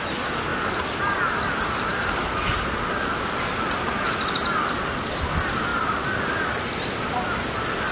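Birds calling repeatedly over a steady outdoor background hiss, with a couple of faint clicks.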